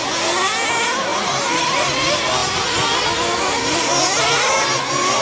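Several radio-controlled racing trucks running at once: overlapping high motor whines that keep rising and falling in pitch with the throttle.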